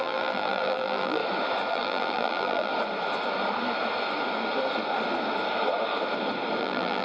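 Shortwave AM reception of Al Jazeera's broadcast on 11835 kHz through a Sony ICF-2001D receiver: a faint voice buried under steady, heavy static hiss.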